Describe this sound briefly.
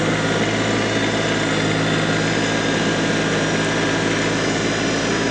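LS MT125 compact tractor's diesel engine running steadily while its front loader works.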